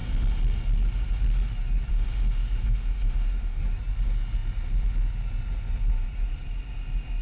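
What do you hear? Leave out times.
Motorcycle engine running while riding, heard from a camera mounted on the bike, with heavy wind rumble on the microphone.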